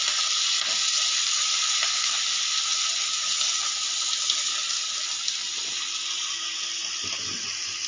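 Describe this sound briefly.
Shallots, garlic, green chillies and coriander sizzling in a little hot oil in a kadai, a steady hiss that slowly dies down.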